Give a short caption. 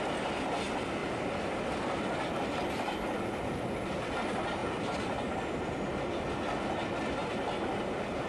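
Class 86 electric locomotive hauling a train of coaches past the platform.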